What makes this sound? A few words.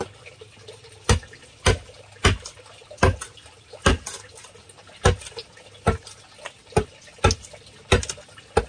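machete chopping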